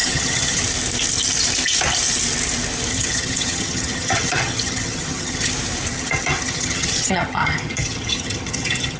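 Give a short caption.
Hot oil sizzling in a frying pan as pieces of fried eggplant are lifted out with metal tongs, with a few sharp clicks of the tongs against the pan and plate.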